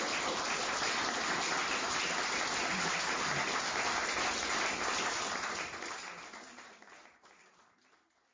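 Audience applauding at the end of a talk, steady and loud for about six seconds, then fading away.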